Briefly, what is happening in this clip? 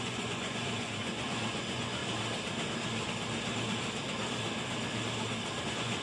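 Steady engine and suction-pump noise of a septic siphoning rig, its suction hose drawing liquid waste out of a septic tank.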